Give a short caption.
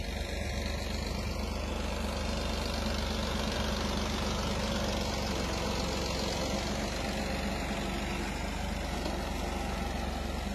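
Tractor diesel engine running steadily under load while pulling a groundnut digger through the soil.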